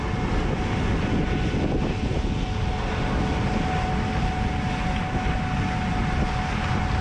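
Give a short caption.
Gleaner S77 combine running under load while harvesting corn: a steady engine drone with a constant high whine over a low rumble.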